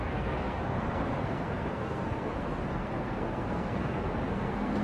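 Shinkansen bullet train moving slowly along the platform: a steady rumbling rush of rolling and running noise. A low steady hum comes in near the end.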